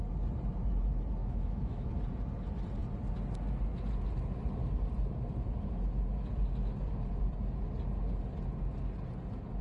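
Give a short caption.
Car driving slowly along a country road, heard from inside the car: a steady low rumble of engine and tyres.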